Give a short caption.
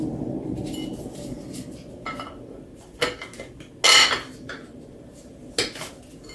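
Steel parts clinking and clattering by hand as a bolt and bracket are fitted to a lower control arm's bushing.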